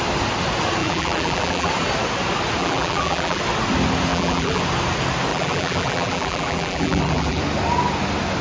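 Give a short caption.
Steady rushing of a mountain stream pouring down a small rock waterfall, white water tumbling into a pool.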